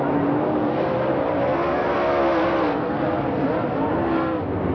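Several engines running at shifting speeds, their pitches wavering up and down over a steady rush of noise.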